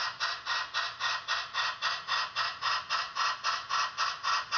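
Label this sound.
model locomotive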